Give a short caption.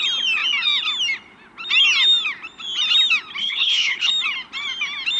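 Common gulls calling.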